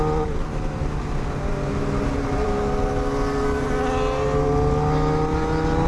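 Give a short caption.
Suzuki GSX-R1000 inline-four engine heard from the bike at highway speed over heavy wind rush.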